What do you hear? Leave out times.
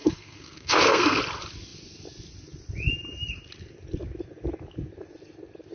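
A cast net swung and thrown.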